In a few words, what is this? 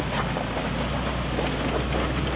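car engine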